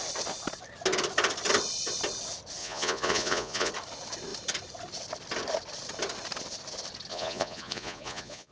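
Aluminum straightedge dragged over fresh cement plaster on a wall: rough, uneven scraping strokes with gritty clicks, loudest in the first few seconds.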